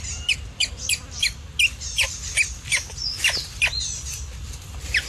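High-pitched animal calls: a steady run of short, falling chirps about three a second, with two longer, louder wavering squeals near the end.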